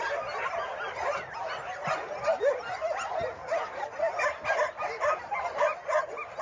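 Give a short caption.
Many dogs barking and yelping at once in a dense, continuous chorus of overlapping barks.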